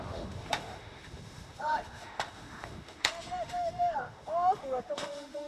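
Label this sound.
stones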